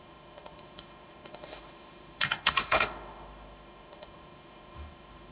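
Typing on a computer keyboard: scattered single keystrokes, with a quick run of about half a dozen about two seconds in, the loudest part.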